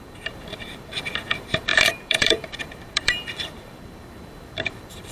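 A run of sharp metallic clicks and clinks from the scoped hunting rifle being handled, loudest about two seconds in, with two faint clicks near the end.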